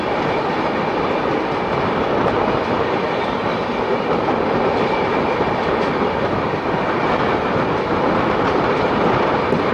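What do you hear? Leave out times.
A passenger train running along the track, heard from the open doorway of a moving coach.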